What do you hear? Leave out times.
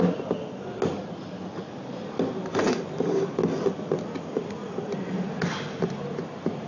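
Handling noise: a phone being turned and fingered against a wooden tabletop, giving a scattered series of sharp clicks, taps and knocks.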